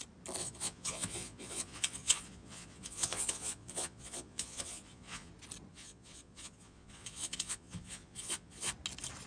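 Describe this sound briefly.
Small metal parts of an Abu Garcia Ambassadeur 5500 DA baitcasting reel being scrubbed and handled while they are cleaned after disassembly: quick, irregular scratching strokes and sharp clicks in clusters.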